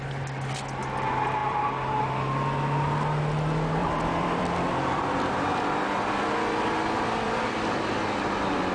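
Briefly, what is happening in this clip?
Porsche 944S's four-cylinder engine heard from inside the cabin, pulling steadily around the track.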